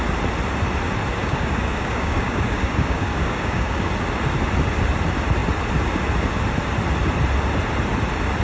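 Steady rumble and hiss of a car driving on a snow-covered street, heard from inside the cabin.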